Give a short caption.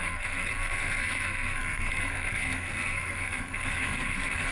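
A motorcycle in motion heard from a camera mounted on the bike: steady rushing wind noise over the microphone with the engine running underneath as a low hum.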